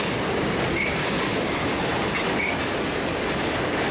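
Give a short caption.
Freight cars rolling past at speed: a steady rumble and clatter of steel wheels on the rails, with scattered clicks.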